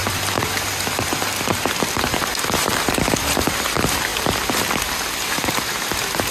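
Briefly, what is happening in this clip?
Irregular sharp pattering and crackling on a forest floor of fallen leaves.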